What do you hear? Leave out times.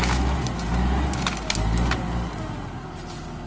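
Cat D5K XL bulldozer's diesel engine working under load as it pushes through felled trees and brush, its pitch rising and falling.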